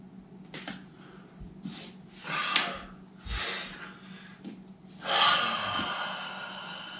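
A man's controlled deep breathing: a few short, forceful breaths, then a long breath out starting about five seconds in that slowly fades. A faint steady low hum runs underneath.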